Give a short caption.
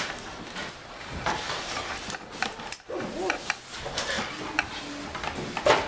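Classroom handling noise: irregular rustling, light clicks and small knocks of things being moved on desks.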